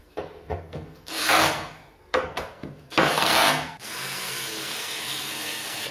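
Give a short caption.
Cordless drill-driver driving screws into a particleboard tabletop to fix plastic fittings.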